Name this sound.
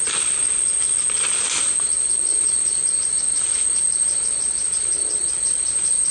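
insects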